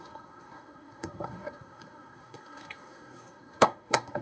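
Mustard-coated potato cubes being put onto a metal baking tray: soft, wet handling sounds and a few sharp knocks of potato against the tray, the loudest a little before the end.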